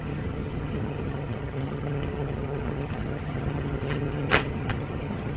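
Car driving on a rain-soaked highway, heard from inside the cabin: a steady rumble and hiss of tyres on water and rain on the car, with a faint steady tone and one sharp click about four and a half seconds in.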